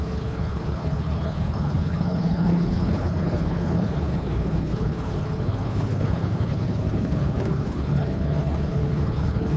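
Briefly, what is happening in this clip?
Cabin noise of a moving 2017 Gillig Low Floor BRT 40-ft transit bus: a steady engine and drivetrain drone over road rumble, its pitch shifting as the bus changes speed.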